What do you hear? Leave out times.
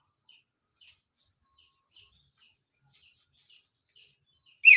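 Chestnut-capped thrush (anis kembang) singing in four loud bursts of rapid, varied high whistled notes.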